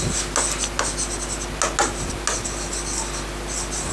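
A pen writing on the glass of an interactive touchscreen board: soft scraping strokes with a handful of sharp taps where the pen lands on the surface. A low steady hum sits underneath.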